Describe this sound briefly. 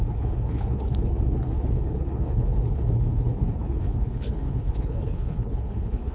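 Steady low road and engine rumble inside a moving car's cabin, its tyres running on a wet road, with faint talk now and then.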